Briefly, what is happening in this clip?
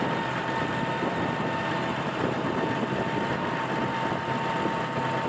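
Hyster top loader's diesel engine running, with a steady whine on top.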